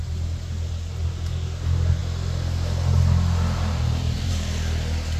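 A low, steady engine rumble that swells about two to four seconds in and then eases off.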